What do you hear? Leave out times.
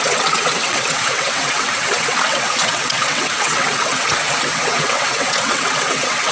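Steady rush of flowing river water, with a few small clicks now and then.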